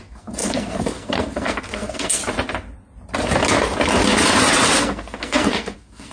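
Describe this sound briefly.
Brown paper bag crinkling and rustling as it is handled and cut up with scissors.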